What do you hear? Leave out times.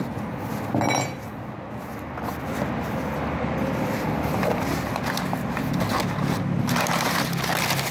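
A cardboard shipping box being cut open by hand: a small blade scraping and slitting the packing tape, with cardboard rustling and scraping, and a few sharp clicks and knocks as the flaps are pulled open.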